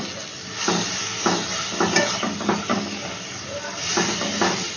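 A spatula stirring and scraping onion paste and ground spices frying in mustard oil in a nonstick pan, in short strokes about every half second with a brief pause past the middle, over a faint steady sizzle.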